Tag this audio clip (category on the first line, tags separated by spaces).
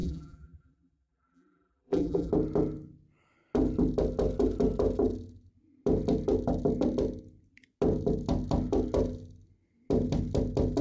Sound effects > Objects / House appliances
knock glass Phone-recording window